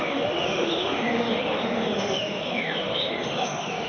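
Several green-winged saltators (trinca-ferro) singing at once: loud whistled phrases that swoop down and up in pitch, overlapping several times a second, over a steady background of crowd noise in a large hall.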